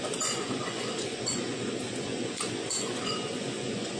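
Light, sharp clinks of tableware while someone eats, about six of them spread out, a few with a brief ring.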